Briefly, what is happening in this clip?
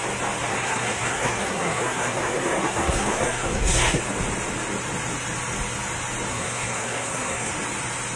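Pet grooming dryer blowing air through its hose onto a wet cat's fur: a steady rushing hiss over a low motor hum.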